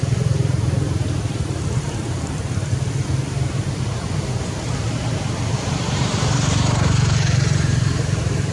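A motor vehicle running, its engine and tyre noise swelling as it passes, loudest about seven seconds in, then fading.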